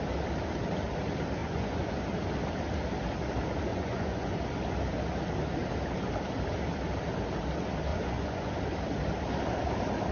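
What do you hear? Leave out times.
Steady rush of a shallow river running over rocks and a small waterfall.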